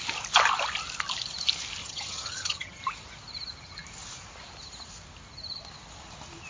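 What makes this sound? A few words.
water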